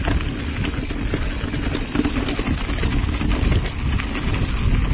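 Mountain bike rolling over a dirt trail, heard from a handlebar-mounted action camera: a steady rumble of tyres and wind on the microphone, with frequent small rattles and knocks from the bike as it goes over bumps.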